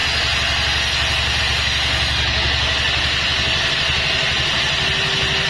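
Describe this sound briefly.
Band sawmill running with its blade cutting lengthwise through a log: a steady machine hum under a hiss of sawing.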